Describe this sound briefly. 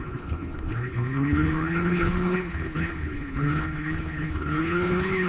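Race snowmobile engine at full throttle.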